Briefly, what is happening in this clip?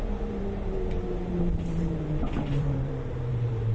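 Ikarus 280.94T trolleybus's electric traction drive whining down in pitch in steps as the vehicle slows, over a steady low rumble.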